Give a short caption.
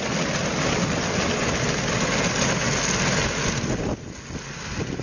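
Four-track snowcat running along a packed-snow road.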